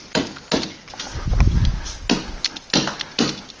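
Stylus tapping and clicking against a writing surface while handwriting, about ten sharp, irregular clicks, with a faint low rumble about a second in.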